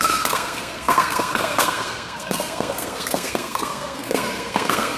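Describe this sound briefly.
Pickleball paddles striking a plastic pickleball in a fast rally.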